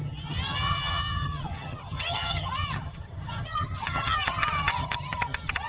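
Several high-pitched voices shouting and yelling in long drawn-out calls during a field hockey game, with a run of sharp clicks about two-thirds of the way through and a steady low rumble underneath.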